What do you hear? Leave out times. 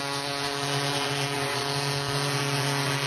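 Large quadcopter drone hovering, its rotors giving a loud, steady, buzzing hum.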